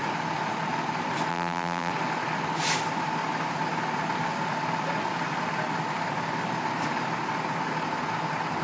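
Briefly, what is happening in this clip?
Fire truck's diesel engine running steadily.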